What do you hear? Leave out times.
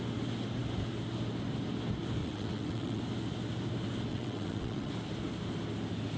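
Waterjet drives of a SeaStreak high-speed ferry churning the wake at the stern: a steady rush of foaming water over a low engine hum, with wind buffeting the microphone.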